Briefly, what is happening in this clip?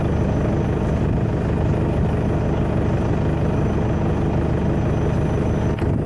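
A car's engine idling steadily, heard from inside the car through an open window.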